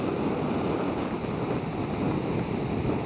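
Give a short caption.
Sloppy, wind-chopped ocean surf breaking along the shore: a continuous rushing noise that swells and eases.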